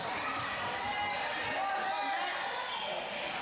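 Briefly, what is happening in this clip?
A basketball dribbled on a hardwood gym floor during live play, under the overlapping chatter and calls of spectators and players, all echoing in a large gymnasium.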